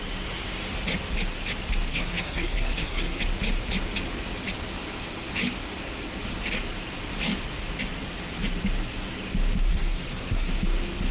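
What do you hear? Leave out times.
Ink pen scratching on toned paper in quick short flicks as grass is drawn.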